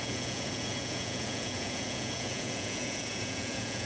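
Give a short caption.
1957 Pontiac Super Chief's 347 cubic-inch V8 idling steadily with the hood open.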